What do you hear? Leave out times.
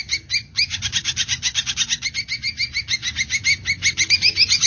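Ashy drongo singing vigorously: a fast, unbroken stream of short, high chattering notes, with a few brief pauses.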